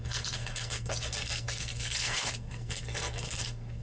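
Foil trading-card pack wrapper being torn open and crinkled in the hands: a run of crinkling rips, with one sharp, louder tear about two and a half seconds in.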